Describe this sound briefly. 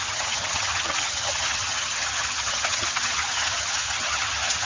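Vegetation fire burning: a steady hiss with many small crackles and pops.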